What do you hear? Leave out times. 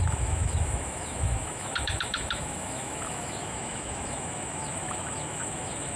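Steady high-pitched drone of insects, with a short rapid run of clicking notes a few times.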